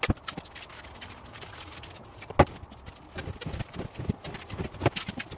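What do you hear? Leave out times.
Stretch film crackling and rustling as it is pulled around a box and smoothed flat by hand, with a few sharp knocks.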